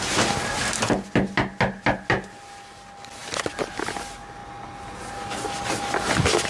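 About six quick knocks on a front door, rapped in a row a second in, with a few lighter taps and handling sounds later.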